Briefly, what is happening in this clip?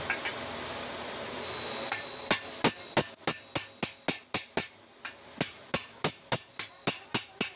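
Small ball-peen hammer peening steel rivets that fix the handle to an iron frying pan.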